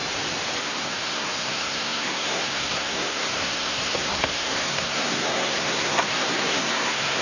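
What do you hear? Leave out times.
Steady rush of fast-flowing water, growing slightly louder.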